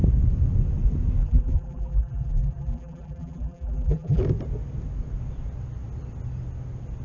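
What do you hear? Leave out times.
Small electric trolling motor on a fishing kayak humming steadily, cutting out and back in a few times.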